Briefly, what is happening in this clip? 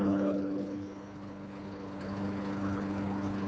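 A Toro Recycler push mower's small single-cylinder engine is pull-started on fresh oil and gas.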